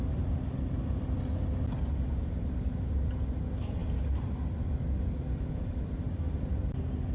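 Construction machinery running steadily: a continuous deep engine drone with a constant hum over it, without distinct strikes or changes.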